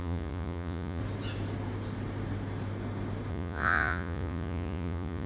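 A crow calls once, loud and about half a second long, about three and a half seconds in, as part of a dawn chorus. Faint high chirps of small birds come earlier, over a steady low hum.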